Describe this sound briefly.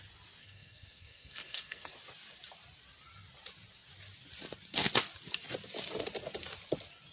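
Dry oil-palm fronds crackling and rustling as an egrek, a sickle on a long pole, hooks and cuts in the palm's crown. A few crackles come first.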